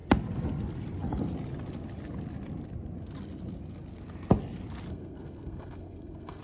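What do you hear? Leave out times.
Fireworks shells going off.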